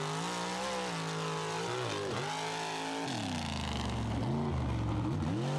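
Mud racing super truck's engine revving, the pitch climbing and falling several times as the throttle is worked, with a sharp dip about two seconds in and shorter revs near the end.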